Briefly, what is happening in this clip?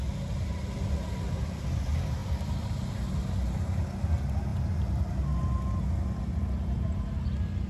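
Car engines and exhausts running with a loud, steady low rumble.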